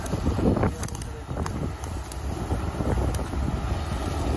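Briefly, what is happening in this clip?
Steady low rumble of a combine harvester at work in the wheat field, with wind buffeting the microphone.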